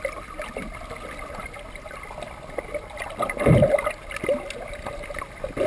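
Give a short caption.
Underwater sound on a scuba dive.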